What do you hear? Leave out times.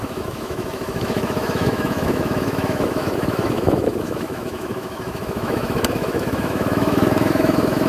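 Motorcycle engine running at low speed along a rough dirt track, with wind buffeting the microphone.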